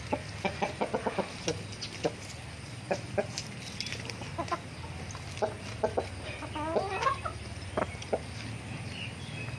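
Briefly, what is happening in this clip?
Backyard chickens clucking.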